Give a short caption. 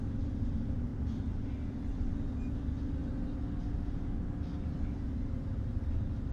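Bus driving along, heard from inside the passenger cabin: a steady low rumble of engine and road noise, with a few faint clicks.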